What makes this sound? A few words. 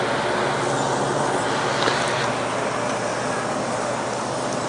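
milling machine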